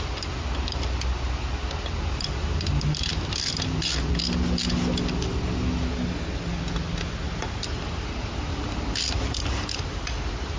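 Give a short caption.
Hand ratchet clicking in quick runs with pauses in between as it snugs down the hex-head bolts on a Procharger supercharger's aluminium case, one bolt after another.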